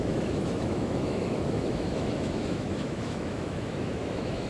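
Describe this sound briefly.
Ocean surf breaking and washing in, under a steady rumble of wind on the microphone.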